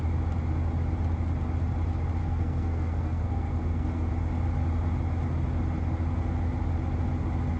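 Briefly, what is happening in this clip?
Cabin noise inside a Boeing 737-900ER in flight, heard from a window seat beside the wing: the CFM56-7B turbofans and the airflow give a steady, deep drone with a constant hum.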